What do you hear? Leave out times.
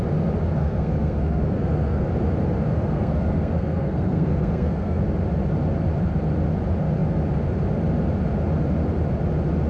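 Airbus airliner's jet engines and airflow heard from inside the cabin in flight: a steady low drone with a faint steady hum in it.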